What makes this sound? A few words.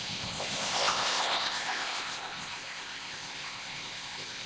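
frying food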